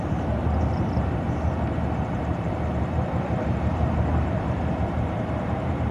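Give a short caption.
Hitachi diesel-electric locomotive's engine running as it draws slowly closer at the head of a passenger train: a steady, throbbing low rumble with a hum above it.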